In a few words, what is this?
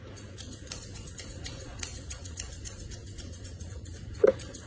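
scissors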